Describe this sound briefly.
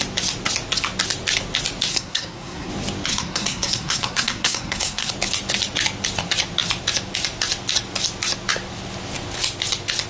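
A deck of tarot cards being shuffled by hand, packets slid from one hand to the other in an overhand shuffle. It makes a rapid run of crisp card clicks and slaps, with a couple of short pauses.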